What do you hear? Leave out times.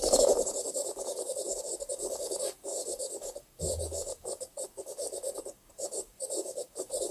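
Samsung S Pen stylus nib scratching and tapping across the Galaxy Tab S9 Ultra's glass screen while drawing and colouring in. Longer strokes alternate with runs of quick short strokes and dabs.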